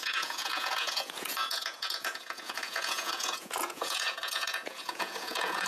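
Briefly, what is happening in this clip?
A screwdriver backing screws out of the sheet-metal cover on an RV furnace's combustion fan: quick metallic scraping and clicking that comes in bursts.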